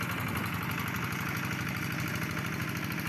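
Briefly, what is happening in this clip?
Single-cylinder Kubota RD85 diesel engine of a Quick G1000 hand tractor running steadily under load as it drags a levelling board through a flooded rice paddy.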